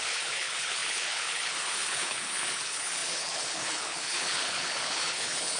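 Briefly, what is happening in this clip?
A train running: steady rumbling, hissing noise with no clear rhythm.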